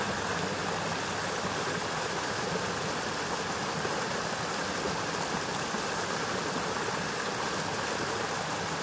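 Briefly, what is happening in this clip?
Forest brook rushing: a steady, even rush of cold water tumbling downhill.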